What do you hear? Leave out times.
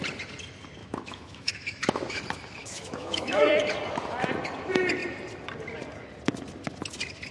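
Tennis rally on a hard court: a string of racket strikes on the ball with shoe squeaks between.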